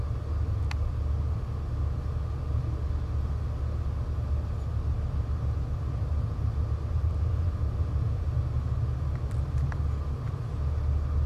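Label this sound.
rumble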